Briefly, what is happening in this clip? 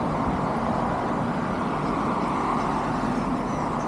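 Steady rumble of distant road traffic, an even noise without breaks or sudden events.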